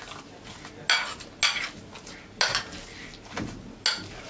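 A metal fork stirring mashed potato filling in a plate, knocking against the plate in four sharp clinks spread over a few seconds.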